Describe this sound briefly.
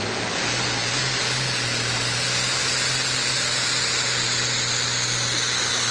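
Diesel pulling tractors at full throttle, hauling a weight-transfer sled.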